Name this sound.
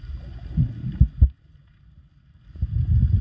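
underwater water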